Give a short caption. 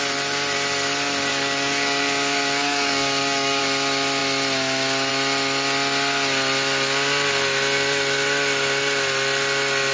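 Petrol chainsaw idling.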